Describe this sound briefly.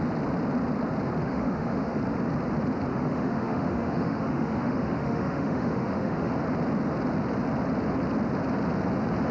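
Steady engine and tyre noise of a car driving along a road, heard from inside the cabin.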